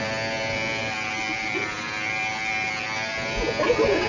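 Cordless electric hair clippers running with a steady buzz as they cut a boy's hair.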